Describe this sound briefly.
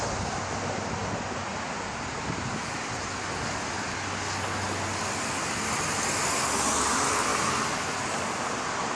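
Steady city road traffic noise.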